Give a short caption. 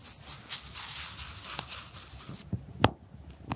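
Cosmetic compact cases handled close to a microphone.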